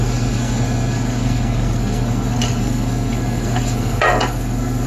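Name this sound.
plate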